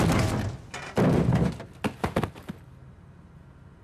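A car striking a woman: heavy thuds of her body landing on the hood and windshield of a Chrysler Sebring, a second heavy thud about a second later, then a couple of lighter knocks.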